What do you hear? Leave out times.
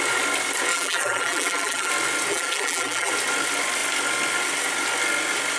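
KitchenAid tilt-head stand mixer running on low speed, its flat beater working boiled sweet potato and softened butter in a stainless steel bowl.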